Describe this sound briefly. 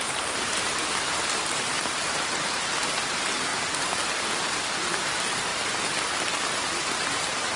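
Steady rain falling: an even hiss with a few sharper drop ticks.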